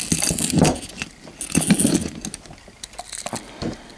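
Treble hooks on a large trolling lure jingling and clinking as the lure is handled and set down on a table, with a louder knock just under a second in.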